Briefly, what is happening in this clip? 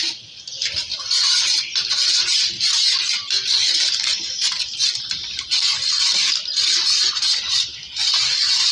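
Metal spoon stirring and scraping against a stainless steel pot while boiling water from a kettle pours in and cooks cornstarch slurry into pap.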